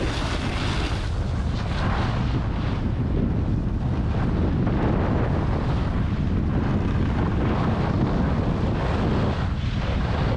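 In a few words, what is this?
wind noise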